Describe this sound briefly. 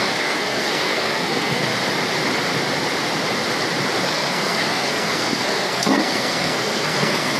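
Rain-swollen stream rushing steadily, a constant hiss of running floodwater.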